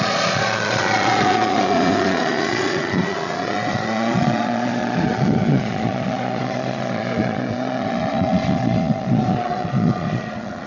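Engine and propeller of a radio-controlled scale Sopwith biplane in flight, a steady drone whose pitch drops as the model passes by about one and a half seconds in, then holds level.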